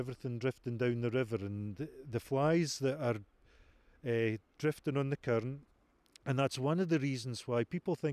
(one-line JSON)
{"title": "Kelso, Scottish Borders, UK - Tweed angler - Ronnie Glass", "date": "2013-04-25 19:46:00", "description": "Angler describes how to 'read' the River Tweed for fishing. Ronnie Glass from Kelso is a Scottish National Trout Fly Fishing Champion. We stood under Kelso Old Bridge with drizzle in the air, as he explained the river seam and why fish and fishermen like rain. AKG condensor mic (early experiment!) and Zoom H4N.", "latitude": "55.60", "longitude": "-2.43", "altitude": "34", "timezone": "Europe/London"}